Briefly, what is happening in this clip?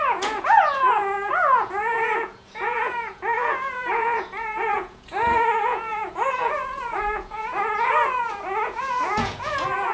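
Newborn Doberman puppies crying without a break.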